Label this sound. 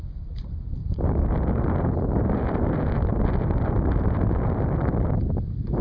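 wind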